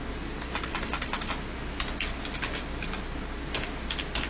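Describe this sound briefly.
Typing on a computer keyboard: quick, irregular key clicks.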